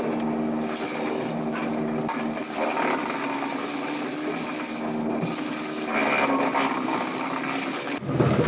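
Drum wood chipper running with a steady machine hum while logs and roots are fed into it and crunched into chips, with louder cracking spells about two and a half and six seconds in. Near the end the sound switches abruptly to a louder, deeper run of the chipper.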